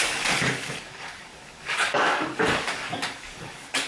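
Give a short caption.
A few short, noisy sounds close to the microphone from a person tasting a Pop-Tart held up to his face.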